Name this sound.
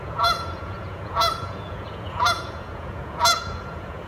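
goose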